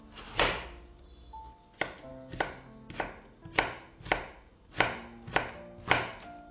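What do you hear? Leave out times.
Chef's knife cutting a carrot on a bamboo cutting board.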